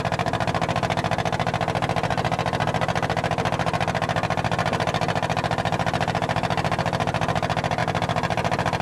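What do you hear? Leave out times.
Boat engine running steadily under way.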